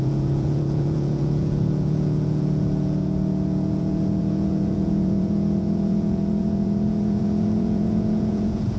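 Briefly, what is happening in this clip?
2014 VW Golf VII R's turbocharged 2.0-litre four-cylinder engine pulling hard, heard from inside the cabin.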